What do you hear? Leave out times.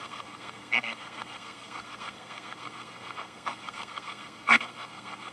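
P-SB7T spirit box sweeping the FM band, played through a noise-gate pedal into a small Esteban G-10 guitar amp.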